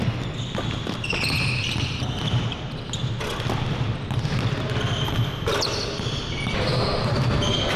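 Several basketballs bouncing on a hardwood court in a large hall, with repeated irregular thuds and short sneaker squeaks.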